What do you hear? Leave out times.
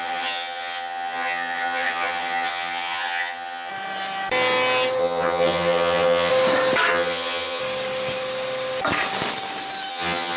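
Wood being handled on a wooden worktable: a board straightedge slid and set down on a pine panel, with scraping and a few sharp knocks. Faint steady tones sit underneath throughout.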